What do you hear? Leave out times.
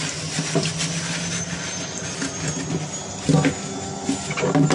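Kitchen tap running in stretches into a stainless sink as shrimp shells and heads are rinsed in a steel mesh strainer, with sharp knocks and clatter of utensils against the sink in between.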